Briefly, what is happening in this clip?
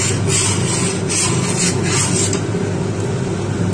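Metal spatula stirring and scraping across the bottom of a stainless steel pan of boiling, frothing milk in repeated irregular strokes, over a steady low hum. The milk is being boiled down on high flame to make khoa.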